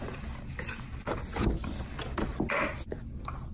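Handling noises as a glass ink bottle is picked up and worked by hand on a desk: light taps and clicks, a dull knock about one and a half seconds in, and a short, louder scrape about a second later.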